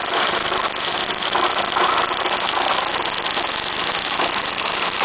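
MIG welding arc crackling and sizzling steadily as the wire-fed torch lays a bead on steel, throwing spatter.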